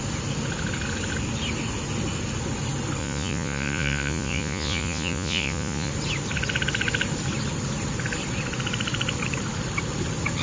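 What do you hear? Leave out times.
Wet-field ambience: a chorus of short trilled calls, repeated many times, over a steady high insect drone, with a few brief chirps.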